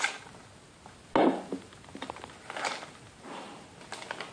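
A single sharp knock about a second in as the plastic-bodied airsoft grenade is set down on a glass tabletop, followed by soft crinkling of a clear plastic bag and a few faint clicks.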